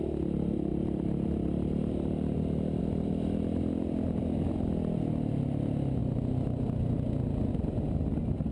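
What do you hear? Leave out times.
Enduro dirt bike engine running while riding a dirt track, revving up and down with the throttle, heard from a helmet-mounted camera.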